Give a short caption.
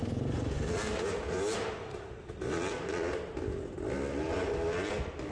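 Dirt bike engines running at low speed on a rocky trail, their note rising and falling as the throttle is worked.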